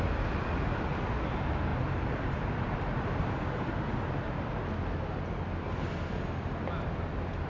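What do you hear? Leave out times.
City street ambience.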